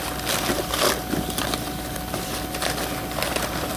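Paper raffle tickets being shaken and tumbled in a clear bowl, heard as faint, irregular rustles.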